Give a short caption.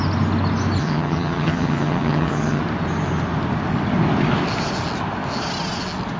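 Steady outdoor background noise by a slow river, with a few faint high chirps and three short spells of high insect buzzing.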